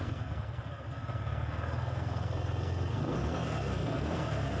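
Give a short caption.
Honda PCX 150 scooter's single-cylinder engine idling.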